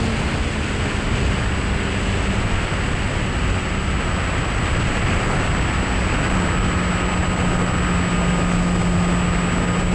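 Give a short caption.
Brushless electric motor and propeller of a Parkzone Mustang RC plane running in flight, heard from a camera mounted on the plane, over a steady rushing noise.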